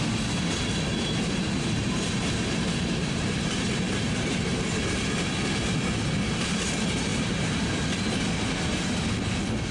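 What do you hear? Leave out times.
Freight train of covered hoppers and tank cars rolling steadily past, with the rumble of the cars and their wheels clacking over the rail joints.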